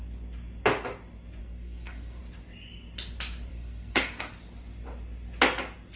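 Several sharp clicks or knocks over a steady low hum, the loudest about half a second in and near the end.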